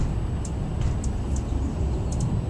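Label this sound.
songbirds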